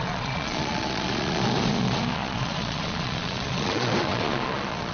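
Monster truck engine running and revving, with a surge about two seconds in and a louder burst of revs about four seconds in.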